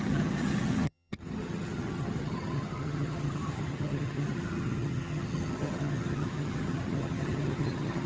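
Steady background rumble of traffic, broken by a short dropout a little over half a second in.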